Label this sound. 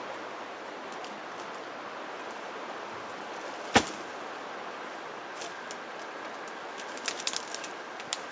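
log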